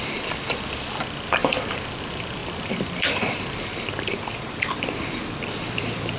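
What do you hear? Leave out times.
Close-up crunching and chewing of Nacho Cheese Doritos tortilla chips: sharp, separate crunches spaced out between quiet stretches of chewing.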